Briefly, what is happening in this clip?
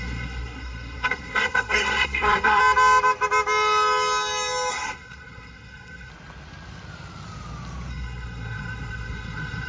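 A fire truck drives past.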